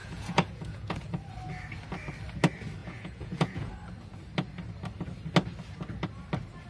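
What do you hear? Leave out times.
Screwdriver turning screws out of a Mahindra Scorpio's plastic interior door pull handle: a long run of small, irregular clicks and ticks as the tip bites and slips in the screw heads and knocks the plastic trim, over a low steady background hum.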